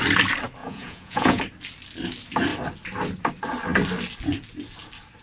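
Water from a hose spraying loudly for about a second, then splashing and spattering irregularly as pigs in a pen are hosed down for a bath.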